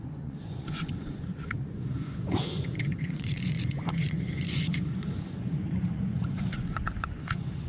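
Spinning fishing reel being turned in short bursts as the lure is worked, with small clicks and scrapes from handling, over a steady low rumble.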